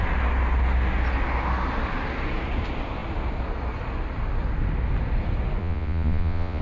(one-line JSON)
{"title": "Zhongyang Rd., Ji'an Township - walking on the Road", "date": "2014-02-24 10:48:00", "description": "walking on the Road, Environmental sounds, Traffic Sound\nBinaural recordings\nZoom H4n+ Soundman OKM II", "latitude": "23.99", "longitude": "121.59", "timezone": "Asia/Taipei"}